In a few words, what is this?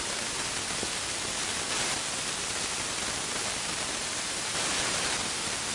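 hiss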